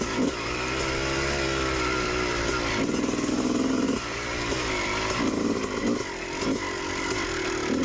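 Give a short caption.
Honda CR250 two-stroke single-cylinder dirt bike engine under way, revving up and dropping back again and again as the throttle is opened and closed. Its pitch rises on each pull, with short dips in loudness where the throttle is shut.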